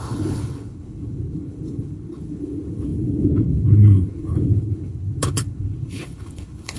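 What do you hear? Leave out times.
A man chewing a mouthful of pulled pork.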